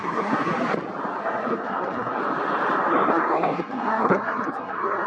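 Boeing C-17 Globemaster III's four turbofan engines on landing approach: steady jet noise with a faint high whine, swelling and easing slightly.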